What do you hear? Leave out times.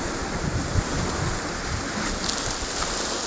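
Steady rushing noise, like wind on the microphone, muffled by a waterproof camera housing.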